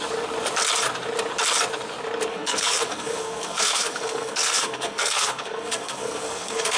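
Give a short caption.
Graphotype embossing machine running: a steady motor hum from the spinning type wheel.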